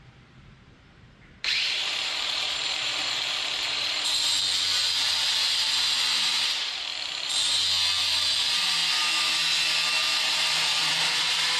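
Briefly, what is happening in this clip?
Ryobi angle grinder cutting through the ends of a steel horseshoe.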